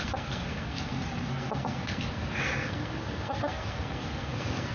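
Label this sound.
chicken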